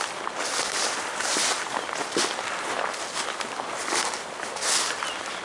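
Footsteps of a person walking over rough outdoor ground at a steady pace, about one step every second or a little less.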